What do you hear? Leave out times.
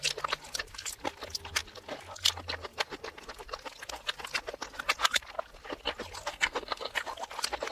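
Close-miked chewing of crispy fried chicken, with crunches and wet mouth clicks and smacks, played in reverse.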